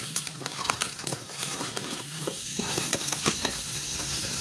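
Thin plastic shipping bag crinkling and rustling while scissors cut through it, with many irregular sharp clicks and crackles.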